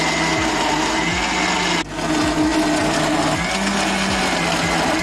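Electric countertop blender running, blending chopped peaches with ice and water; the motor's pitch wavers slightly as the load changes. The sound drops out for a moment about two seconds in, then carries on.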